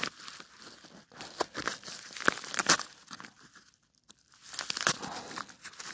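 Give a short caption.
Paper padded mailer envelope being torn open and crinkled by hand: irregular crackling rips of paper.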